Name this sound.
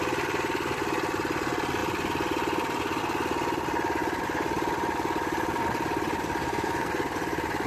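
mower engine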